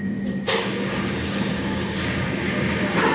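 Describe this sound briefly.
Electric dough sheeter running as puff pastry dough is rolled thin between its rollers, with a steady motor hum and a few sharp clicks from the machine.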